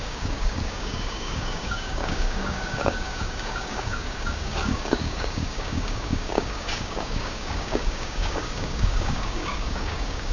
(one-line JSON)
{"title": "Crete, Samaria Gorge - sheep afternoon", "date": "2012-09-29 15:22:00", "description": "a herd of sheep grazing in the scorching afternoon", "latitude": "35.24", "longitude": "23.97", "altitude": "55", "timezone": "Europe/Athens"}